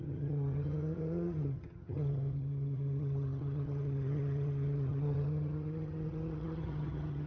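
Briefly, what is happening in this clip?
Suzuki Hayabusa's inline-four engine on the move.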